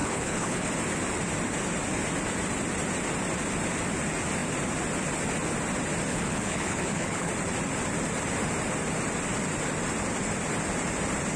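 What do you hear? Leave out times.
A river in flood: fast muddy floodwater rushing and churning in a steady, unbroken noise, with a thin steady hiss high above it.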